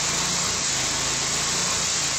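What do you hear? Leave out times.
Petrol-engined 'New Rail Cutter' rail saw running under load, its abrasive cut-off wheel grinding through a steel rail. The sound is a loud, steady mix of small engine and grinding.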